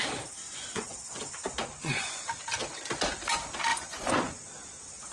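Light knocks, clicks and scrapes of a large turbocharger being handled and held up against the engine bay, with the sharpest knocks a little under three and about four seconds in.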